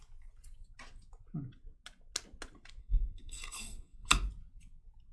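Baseball cards being handled and shuffled by hand: scattered light clicks and short rustles, the loudest about four seconds in.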